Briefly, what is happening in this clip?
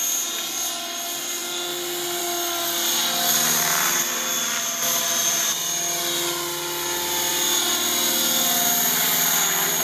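Radio-controlled model helicopter in flight: a high, steady whine from its motor and rotor.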